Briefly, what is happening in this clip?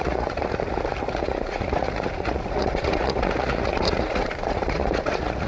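Wind and road noise from riding a bicycle: a steady rough rushing with frequent small clicks and rattles.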